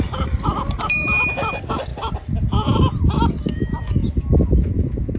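A knife cutting meat on a board with soft, irregular knocks, and one bright metallic ding about half a second in that rings briefly, like a utensil striking a dish.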